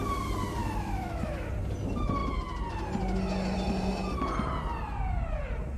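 Starship alarm in a film soundtrack: a tone that sweeps downward in pitch, repeating about every two seconds, over a low steady hum.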